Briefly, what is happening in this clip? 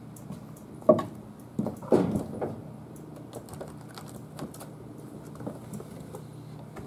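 Kittens playing: irregular light clicks, taps and knocks of paws on plastic toys, including an orange ball-track tower toy, with a few louder knocks scattered through. A low steady hum runs underneath.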